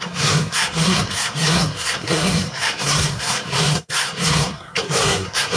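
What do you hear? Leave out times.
Round file stroked across the cutters of a Stihl chainsaw chain during sharpening.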